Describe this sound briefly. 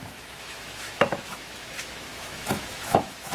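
A large kitchen knife chopping and mincing lemongrass on a wooden cutting board.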